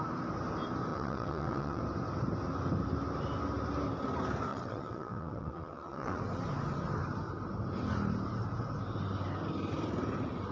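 Steady running noise of a moving bus, heard from inside: engine and road rumble with a steady hum running through it, and other traffic passing close by.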